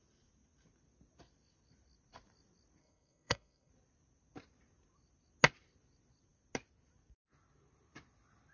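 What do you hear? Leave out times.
Chickens calling in short, wavering cries over a run of sharp knocks.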